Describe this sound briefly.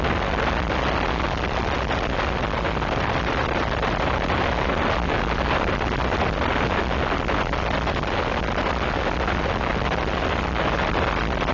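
Harsh noise wall: a thick, unchanging sheet of distorted static with a deep rumble underneath and a muffled top, steady in level, with no rhythm or pitch.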